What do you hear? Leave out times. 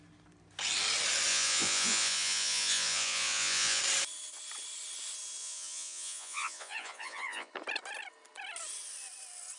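Electric angle grinder cutting a bicycle frame's metal tube: a few knocks first.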